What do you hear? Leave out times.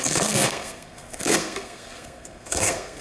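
Cardboard box being opened by hand: packing tape ripping and cardboard flaps pulled apart, in three short sharp sounds with quiet between.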